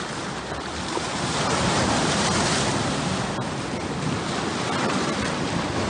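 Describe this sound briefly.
Sea surf.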